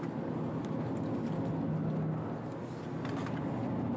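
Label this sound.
car engine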